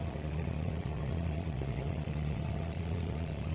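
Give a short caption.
A boat's engine running steadily under way, a low drone that lasts throughout.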